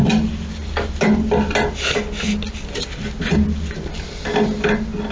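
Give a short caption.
Metal tools clinking, knocking and scraping against the fittings of a Honeywell water-heater gas control valve, worked on by hand: irregular sharp clicks and rubs.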